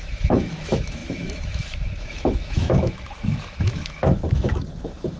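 Water slapping against a small boat's hull as it rocks at sea: a low steady wash with a handful of irregular knocks a second or more apart.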